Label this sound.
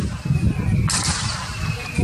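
fireworks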